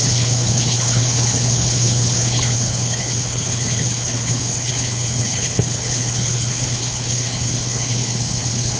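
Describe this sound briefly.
Evening chorus of crickets and other night insects, a steady high-pitched trilling, over a continuous low hum.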